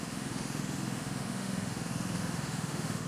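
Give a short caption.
Steady outdoor background noise: an even hiss with a low hum underneath and no distinct sound standing out.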